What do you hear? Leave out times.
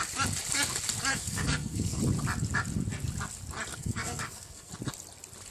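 A flock of Indian Runner ducks quacking over and over in short overlapping calls, with water splashing as they bathe in a shallow plastic pool.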